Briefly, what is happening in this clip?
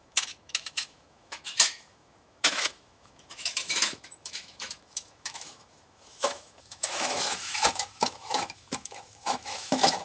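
Metal parts of a portable camping wood stove clinking and knocking as they are handled and fitted together: a string of light clanks with short scraping and rubbing sounds between them.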